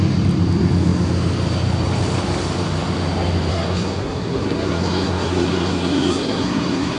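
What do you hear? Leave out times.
An engine running steadily in the background.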